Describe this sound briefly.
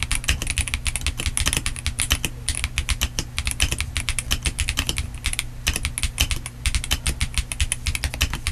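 Continuous fast typing on a stock KBDcraft Adam 0110b mechanical keyboard fitted with S² Engine switches and PBT keycaps: a dense, even stream of key clicks.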